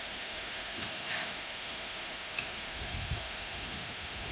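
GWR 4200-class 2-8-0T steam tank locomotive standing and hissing steam steadily, with a brief low rumble about three seconds in.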